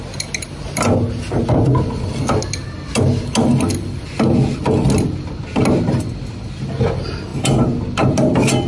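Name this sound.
crusher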